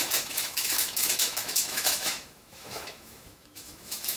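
Metallic gift-wrapping paper around a book crinkling and crackling as it is handled and picked at, in quick runs of small crackles. It eases off about halfway through, then crackles again near the end.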